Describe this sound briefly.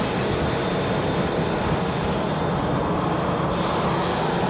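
Airbus A320's jet engines running at taxi power as the airliner moves away: loud, steady engine noise with a faint high whine over it.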